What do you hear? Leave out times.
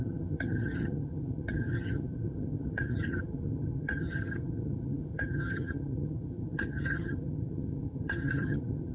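Kitchen knife slicing gulaman (agar jelly) into thin strips on a plate.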